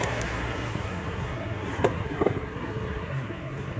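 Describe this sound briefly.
Steady hum of an electric fan, running to carry off the resin fumes.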